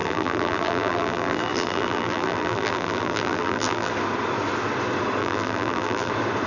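Steady background rumble of a crowded prayer hall, an even noise with a few faint clicks and no voices standing out.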